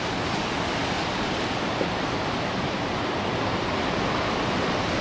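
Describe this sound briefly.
Steady wash of distant ocean surf and wind.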